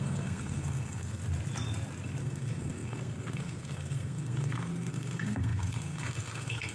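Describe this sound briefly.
A battered chicken lollipop goes into hot oil in a kadhai, and the oil starts sizzling suddenly and keeps on as the piece deep-fries.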